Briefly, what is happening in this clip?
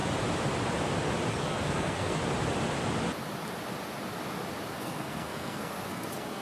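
Steady rushing of river water.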